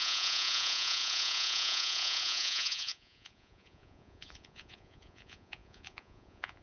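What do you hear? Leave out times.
Cordless power ratchet running steadily with a spark plug socket, spinning a spark plug out of a VW 2.0 TFSI engine.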